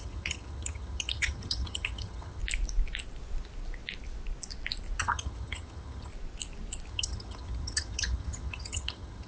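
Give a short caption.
Domestic cat eating wet cat food up close: steady wet chewing and smacking, made of many small quick clicks, with a couple of louder bites.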